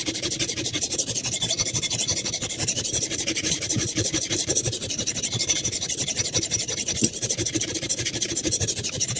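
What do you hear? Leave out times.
A sharpening stone on a Hapstone R2 guided sharpener's arm is stroked rapidly back and forth along a clamped knife blade's edge, making a continuous gritty rasping.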